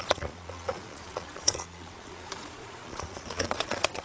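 Wire whisk beating an egg into thick flour batter in a stainless steel bowl: wet squishing with irregular clicks of the wires against the bowl, coming faster in the second half.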